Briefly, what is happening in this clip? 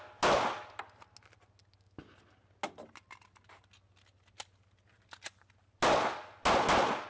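Handgun shots fired in a run-and-gun match stage.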